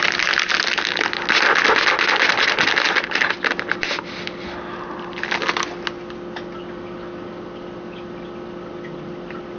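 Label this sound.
snack bag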